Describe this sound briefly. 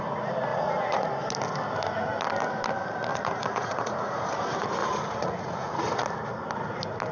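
Muffled, indistinct voices, with rubbing and scattered sharp clicks as the body camera brushes against the wearer's clothing and gear.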